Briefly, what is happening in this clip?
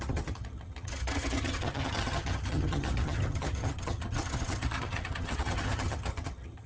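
Inside a cabin of the Shin Nihonkai Ferry's high-speed ship Suzuran in rough seas: a steady low rumble of the ship's engines and hull, overlaid with fast, clattering rattles of loose cabin fittings.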